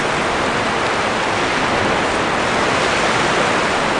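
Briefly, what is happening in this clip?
Sea waves washing onto the shore: a steady surf wash.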